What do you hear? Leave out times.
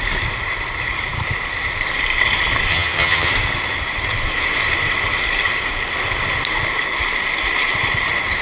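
Whitewater rushing and splashing around a kayak surfing a river wave, with low gusty wind buffeting on the microphone.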